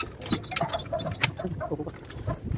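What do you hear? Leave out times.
Steel lifting chain of a manual chain hoist rattling and clinking irregularly as it is worked to move a truck transmission hanging from it.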